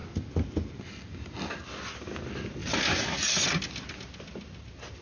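Plastic model parts being handled on a workbench: a few small clicks and taps, and a brief rustling scrape about three seconds in.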